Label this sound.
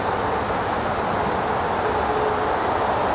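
insects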